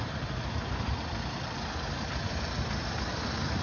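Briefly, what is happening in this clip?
Steady road-traffic noise on a town-centre street.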